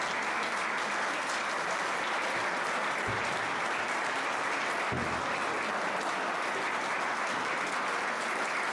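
A crowd of spectators clapping steadily, without a break.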